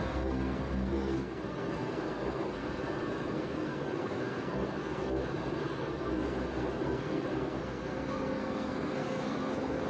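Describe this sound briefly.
Metal-cutting machine tool running steadily.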